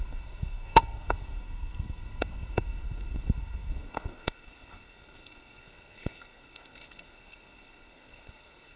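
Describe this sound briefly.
Water sloshing and gurgling around a waterproof camera.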